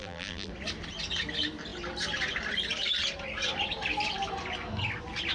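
A flock of budgerigars chattering: many quick, overlapping chirps and squawks, loudest about two and a half seconds in.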